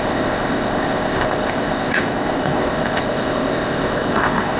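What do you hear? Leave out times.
Plastic dashboard trim being pried with a trim tool: scattered sharp clicks and snaps of tool and clips on plastic.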